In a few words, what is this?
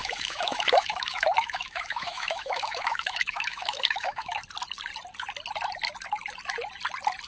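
flowing water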